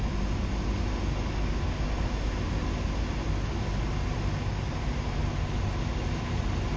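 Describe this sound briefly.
Cessna 172R's four-cylinder Lycoming engine and propeller running steadily in flight, a loud, even drone heard from inside the cockpit.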